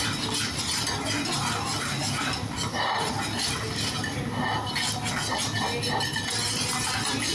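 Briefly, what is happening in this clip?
A utensil stirring thick cookie batter of flour, baking powder and egg by hand in a bowl: a steady soft scraping with frequent light clicks against the bowl.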